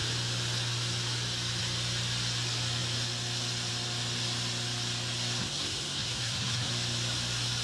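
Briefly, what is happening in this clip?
Steam hissing steadily from a standing 1930s steam locomotive, with a steady low hum underneath.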